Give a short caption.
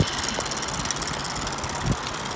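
Recumbent trike rolling along a paved path: steady tyre and road noise with irregular low wind buffeting on the microphone.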